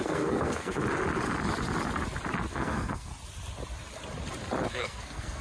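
Strong wind rumbling on the microphone over choppy water, with water splashing around a small boat. The noise is louder through the first half and eases a little past the middle.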